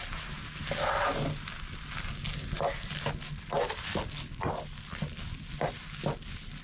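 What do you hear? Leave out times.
Wooden stirrer knocking and scraping against a cooking pot at irregular intervals while thick millet-flour dhindo is stirred.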